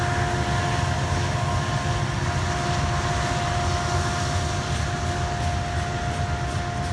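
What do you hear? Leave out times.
Union Pacific double-stack container freight train passing close by.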